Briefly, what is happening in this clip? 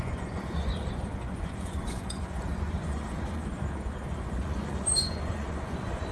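7¼-inch gauge model Class 47 diesel locomotive running along the track.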